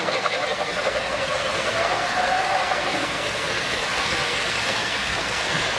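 O-scale three-rail model steam locomotive and passenger cars running past close by, a steady rolling rumble and clatter of wheels on the track.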